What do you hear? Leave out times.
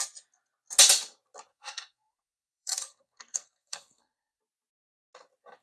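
Small metal hardware being fitted to a backpack frame: a bolt, washer and spacer clicking and tapping against the frame in a dozen or so short, scattered clicks.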